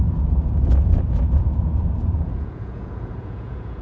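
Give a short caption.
Car cabin noise while driving.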